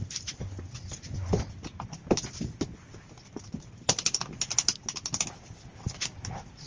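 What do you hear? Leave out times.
Irregular clicks, clinks and light knocks of hand tools and fasteners on engine parts while the intake manifold screws and throttle body clamp are undone.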